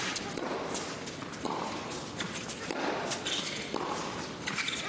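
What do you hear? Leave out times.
Tennis rally on an indoor hard court.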